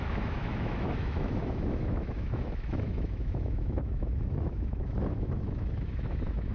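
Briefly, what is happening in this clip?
Wind buffeting the microphone of an action camera mounted outside on a minibus carried by a car transporter, over the steady low rumble of the transporter truck. The noise is even throughout.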